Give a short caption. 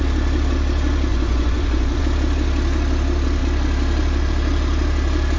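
Caterpillar 3126 inline-six diesel idling steadily.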